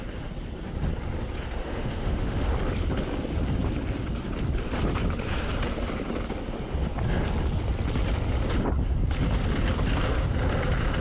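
Wind rushing over the microphone and the rumble of a mountain bike rolling fast down a dirt trail, with a couple of sharp knocks in the second half.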